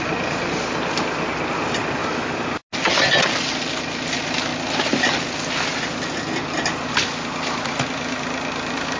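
An engine idling steadily, with a quick cluster of loud knocks and clatter about two and a half seconds in and a few single sharp knocks later.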